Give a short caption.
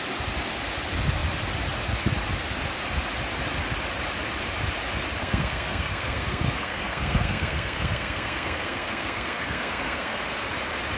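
Steady rush of flowing water, as from a stream.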